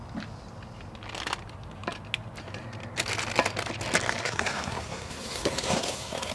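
Parchment paper crinkling and scraping as a pizza on it is slid off a peel onto the pizza stone of a ceramic kamado grill, after a few light clicks and knocks. The rustling is densest over the last few seconds.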